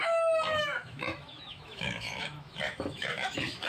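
Domestic pigs squealing and grunting at feeding time, hungry and eager for food, in a run of short, sharp calls. A rooster's crow ends with a long falling tail in the first second.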